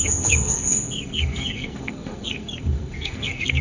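Young, half-grown chickens peeping: a quick string of short, high, falling cheeps, several a second, coming in uneven runs.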